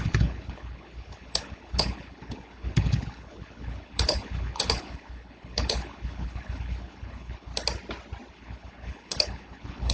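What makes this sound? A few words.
computer keyboard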